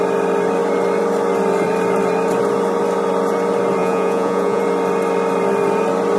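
Hitachi ZX125W wheeled excavator running steadily, heard from inside the cab, with a steady hydraulic whine over the engine as the engcon tiltrotator and wide bucket grade crushed stone.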